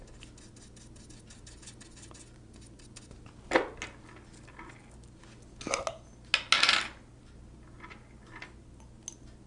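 Small glass jar of Gamsol solvent being opened and dipped into: a few sharp clinks of its metal lid and the brush against the glass, about four, six and seven seconds in. Before them come faint scratchy strokes of a small brush on paper.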